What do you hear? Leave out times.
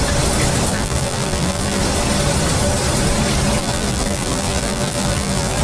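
Shower water running steadily, the spray hissing down into the tub and drain.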